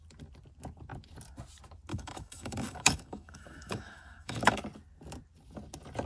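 Irregular clicks, taps and rattles of plastic trim and metal parts as the ignition lock cylinder of a Mercedes W124 is worked loose from the steering column, with two sharper knocks about three and nearly four and a half seconds in.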